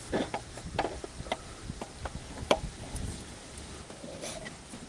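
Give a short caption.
A gloved hand working the oil filter housing loose among the engine parts: a run of irregular small clicks, taps and rubbing.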